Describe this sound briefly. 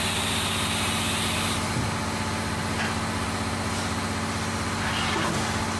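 A machine running steadily with an even, engine-like hum.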